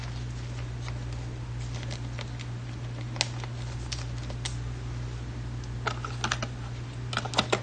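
Scattered light clicks and taps, sparse at first and coming in quicker clusters in the last two seconds, over a steady low electrical hum.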